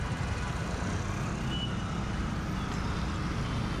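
Motorcycle running and moving off amid city road traffic, a steady dense rumble, with a short high beep about two seconds in.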